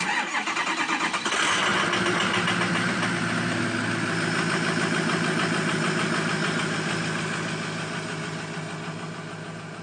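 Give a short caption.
Ford Power Stroke diesel engine being started.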